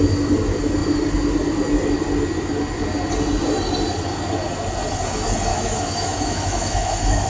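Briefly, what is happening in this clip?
Cryostat running with a steady low hum and a faint high whine.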